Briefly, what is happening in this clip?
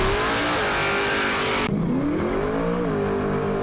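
Drag cars revving hard through burnouts: a nitrous small-block Ford Fox-body Mustang and a twin-turbo 1951 Ford pickup, engine revs climbing and dropping again and again, with long stretches of tyre-spin hiss.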